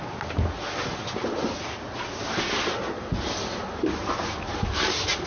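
Handling and movement noise from someone filming with a handheld camera: a few sharp clicks and knocks, the loudest about four seconds in, among rustling and shuffling.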